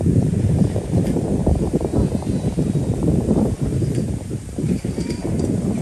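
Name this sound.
footsteps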